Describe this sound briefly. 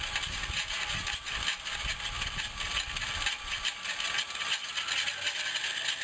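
Metal lathe running and turning a metal part, the cutting bit taking a cut: steady machine noise with a low rumble.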